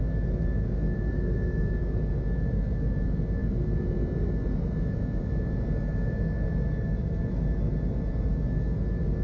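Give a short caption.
Airbus A330-200 twin turbofan engines at climb power, heard from inside the cabin beside the wing: a steady low rumble with a steady high whine over it.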